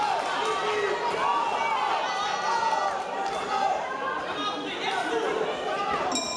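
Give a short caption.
Spectators' chatter and voices in a large hall around a boxing ring.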